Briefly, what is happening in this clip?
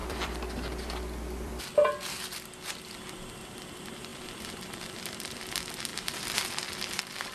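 Butter sizzling in a hot pan as a cut hamburger bun toasts in it.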